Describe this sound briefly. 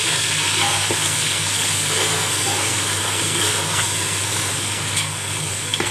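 Ginger-garlic paste frying with browned onions in hot oil in an aluminium pot: a steady sizzle while a steel slotted ladle stirs, with occasional clicks of the ladle against the pot.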